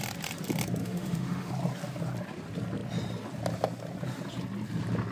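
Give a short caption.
Boat engine running steadily with a low rumble.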